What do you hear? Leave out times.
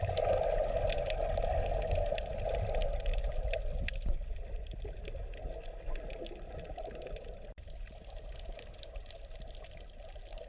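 Muffled rushing and sloshing of seawater picked up by a camera held underwater, with faint scattered clicks.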